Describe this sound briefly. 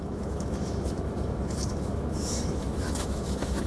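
Steady low rumble of a parked car running, heard from inside the cabin.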